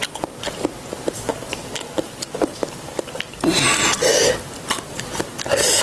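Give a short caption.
Close-up chewing of raw unripe pisang batu banana dipped in rujak sambal: a rapid run of small crunches and wet clicks.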